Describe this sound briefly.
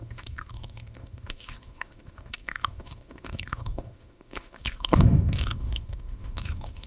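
Close-miked chewing gum: a steady run of wet, sticky mouth clicks and smacks. A few deep thumps come through it.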